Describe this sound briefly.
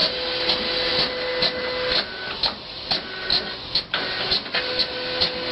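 Flatbed scanner running.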